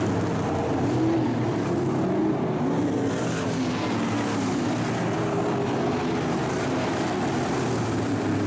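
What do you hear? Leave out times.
Pro stock dirt track race cars' engines running at racing speed, several engine notes rising and falling as the cars lap the track.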